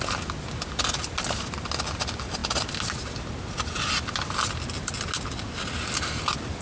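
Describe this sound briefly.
Knife cutting open a cardboard shipping box and its flaps being handled: scattered light clicks, taps and brief scrapes.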